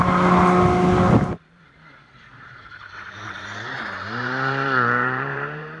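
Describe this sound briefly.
Rally cars at full speed, one after another with abrupt cuts between them: engines revving hard, their pitch climbing and dropping through gear changes.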